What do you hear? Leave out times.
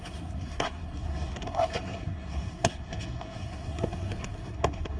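Scattered clicks and knocks of hands handling things in a car's driver footwell and along the lower dash trim panel, over a steady low hum.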